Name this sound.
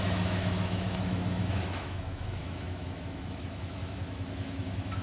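truck engine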